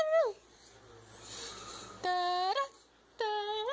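A baby's high-pitched vocal calls, three short held notes: one at the start that falls away about half a second in, one a little after two seconds, and one near the end.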